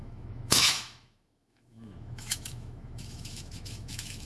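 AirForce Talon precharged pneumatic air rifle firing a single shot about half a second in: one sharp crack that dies away within half a second. A run of light clicks follows later.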